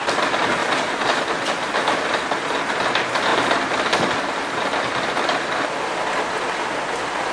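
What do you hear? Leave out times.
Heavy rain falling steadily, the hiss studded with close drop impacts.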